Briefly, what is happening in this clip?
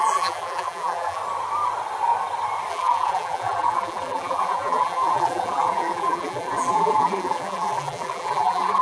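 A large flock of migrating common cranes calling overhead, their many calls overlapping into a continuous chorus.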